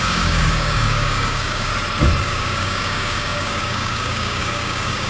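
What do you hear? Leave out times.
A Honda Fit's four-cylinder petrol engine starting.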